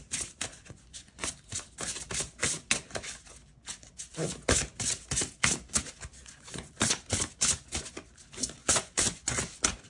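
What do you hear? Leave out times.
An oracle card deck being shuffled by hand.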